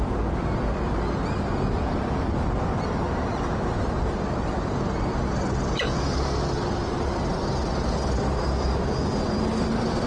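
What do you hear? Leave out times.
Peregrine falcon nest ledge.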